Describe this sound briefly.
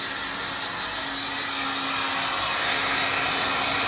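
Handheld electric heat gun running steadily, its fan blowing hot air onto a fridge door's rubber seal to soften it; a steady hiss of air with a faint motor hum underneath.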